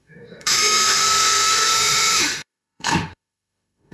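Ryobi 4-volt cordless screwdriver's motor running steadily for about two seconds as it drives out a light-switch cover-plate screw, its whine dropping in pitch as it stops. A sharp click follows about three seconds in, and a short rattle near the end as the cover plate is handled.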